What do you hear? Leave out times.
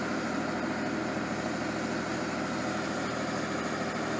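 Ingersoll-Rand LME500C drill rig with its drifter.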